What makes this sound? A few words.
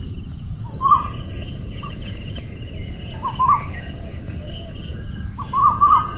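parakeet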